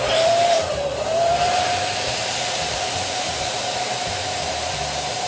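Electric balloon pump switching on: its motor whine rises to a steady pitch over a loud rush of air as it inflates a latex balloon, then starts to fall away as the pump switches off at the end.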